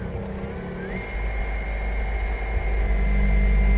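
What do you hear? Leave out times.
A radio-controlled model container ship's electric drive motor whines steadily under throttle, heard from on deck, with a high steady tone and a low hum.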